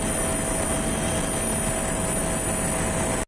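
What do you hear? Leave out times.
Helicopter noise heard from inside the cabin in flight: a steady drone of engine and rotors with a constant whine.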